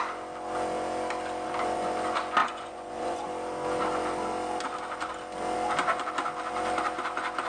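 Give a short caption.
A flat metal hand tool scraping and clicking against an aluminium door-frame profile: a few sharp clicks early on.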